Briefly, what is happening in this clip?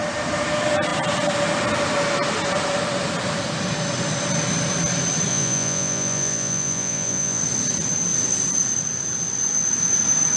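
A freight train of hopper wagons rolling past close by, its wheels clattering and rumbling on the rails.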